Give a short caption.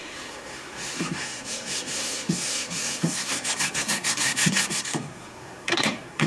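Hand scrubbing and wiping a wooden chair with a soapy pad and rag: repeated scratchy rubbing strokes on the wood.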